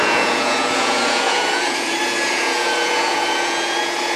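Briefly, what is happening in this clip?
Benchtop table saw running and ripping a board into narrow rails, its motor whine dipping and rising in pitch as the cut loads the blade.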